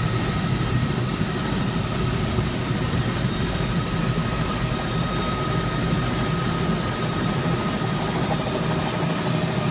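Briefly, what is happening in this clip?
Helicopter engine and rotor heard from inside the cabin during the approach and landing: a steady, loud rotor drone with a constant high whine over it.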